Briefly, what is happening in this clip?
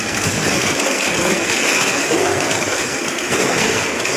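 Steady background hiss of a large indoor hall, with faint distant voices.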